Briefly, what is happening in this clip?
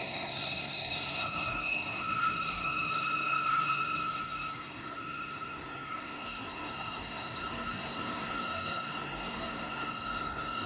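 Capstone C65 microturbine running: a steady rush of air with a high whine that climbs slowly in pitch.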